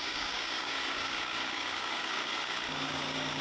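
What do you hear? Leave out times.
Corded electric jigsaw cutting through a wooden board: a steady motor whine over the rasp of the blade.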